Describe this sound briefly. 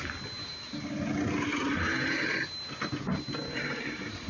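A galley countertop hatch being lifted off a boat's engine compartment: a few knocks.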